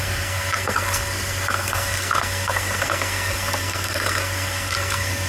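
Scattered small clicks and taps of a screwdriver and its extension bar being handled and fitted, over a low steady hum.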